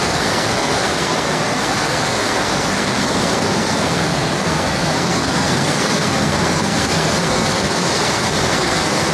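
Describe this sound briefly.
Steady, even hiss of rain and wind on the microphone.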